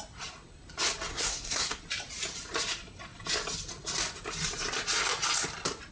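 Banknotes being counted out by hand: a quick run of crisp rustling flicks, about three a second, stopping about six seconds in.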